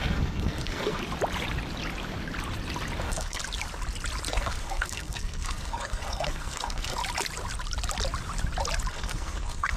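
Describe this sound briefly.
Kayak moving through choppy lake water: small splashes and drips of water against the hull and paddle over a steady low rumble.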